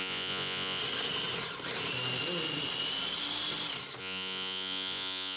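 Countertop blender running in three bursts of about two seconds each, its motor whine rising as each burst starts, grinding whole spices, shallot and garlic toward a paste.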